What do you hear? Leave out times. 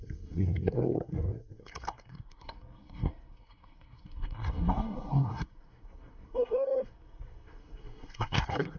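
Water heard on an underwater action camera: irregular gurgling and bubbling surges as a spearfisher swims.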